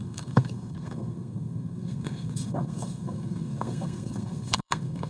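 Paper rustling and a few light clicks as a large picture book's page is handled and turned over.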